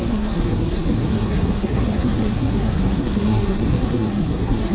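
Steady roar of engine and airflow noise inside the cabin of an Airbus A380 descending on final approach, heaviest in the low rumble.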